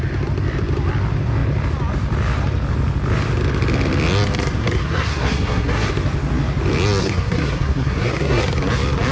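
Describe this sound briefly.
Dirt bike engines running at low revs as the bikes are worked up a steep muddy climb.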